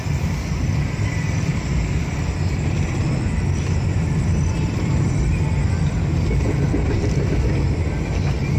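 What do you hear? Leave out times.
Car driving, heard from inside its cabin: a steady low rumble of engine and tyre noise.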